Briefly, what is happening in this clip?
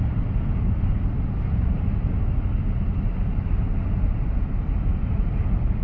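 Steady low rumble from a large container ship passing close by under way, unbroken, with a faint higher drone above it.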